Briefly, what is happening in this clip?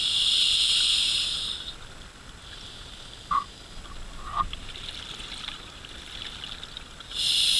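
Scuba diver breathing through a regulator underwater.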